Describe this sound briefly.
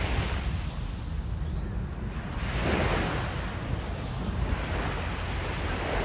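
Wind buffeting the microphone over the wash of surf.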